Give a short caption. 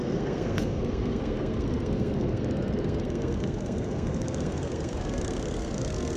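Steady rush of the Arno's water pouring over a river weir.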